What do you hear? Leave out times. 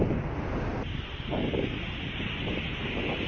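Ocean surf breaking and washing over rocks below a cliff, a steady rushing roar with wind on the microphone.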